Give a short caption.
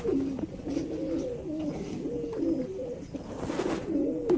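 A flock of domestic pigeons cooing, many birds overlapping into a continuous warbling murmur. A few brief rustles and one sharp click break in.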